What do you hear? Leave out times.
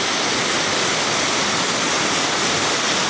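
Loud, steady rush of a fast mountain river churning through white-water rapids.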